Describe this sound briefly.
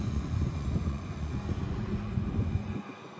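Diesel engines of Sinotruk HOWO tractor units giving a low, irregular rumble as the trucks drive off.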